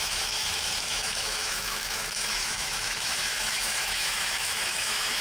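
Sauce sizzling steadily in a hot nonstick pan over sautéed capsicum, spring onion and garlic as it is stirred with a silicone spatula. This is a cornflour-thickened soy and chilli sauce just added to the stir-fry.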